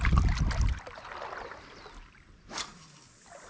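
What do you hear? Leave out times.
Water splashing and trickling beside a small boat.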